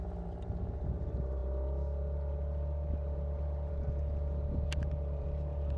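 Outboard motor of an inflatable boat running steadily at constant speed, with water rushing past the hull. There is one sharp click about four and a half seconds in.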